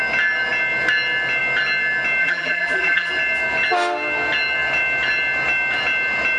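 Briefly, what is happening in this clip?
Level crossing bells ring steadily and rapidly while a Canadian Pacific freight train's cars roll past over the crossing, with a constant rolling rumble underneath.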